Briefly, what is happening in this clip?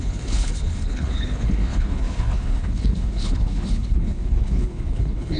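Car driving: a steady low rumble of road and engine noise.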